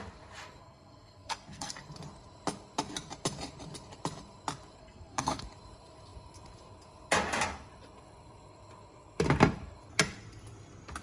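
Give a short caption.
Metal tongs knocking and clinking against a cooking pot as crabs are handled in the boiling water.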